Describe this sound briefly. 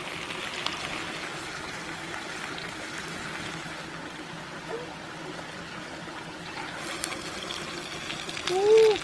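Beef sausage sizzling on a pan over a wood fire, a steady frying hiss.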